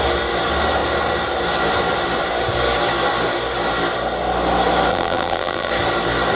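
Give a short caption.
Bench grinder motor switching on and running, with a rusty steel part from an antique Millers Falls breast drill held against its wire wheel, a steady scratchy brushing that strips off corrosion. The brushing eases briefly a few times as the part is moved.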